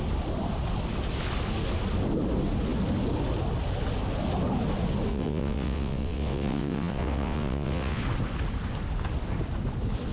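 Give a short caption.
Water rushing and splashing along the wooden hull of a proa sailing fast on a reach, mixed with steady wind buffeting the microphone.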